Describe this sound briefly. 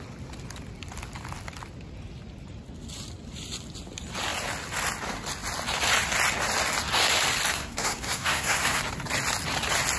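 Footsteps through dry fallen leaves.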